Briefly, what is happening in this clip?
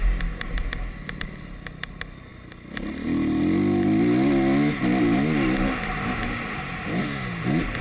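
A Honda CRF motocross bike's single-cylinder four-stroke engine revving up in repeated surges and backing off between them while being ridden hard. Scattered sharp knocks come between the surges.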